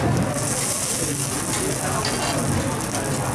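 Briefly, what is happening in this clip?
Egg sizzling on a hot steel teppanyaki griddle.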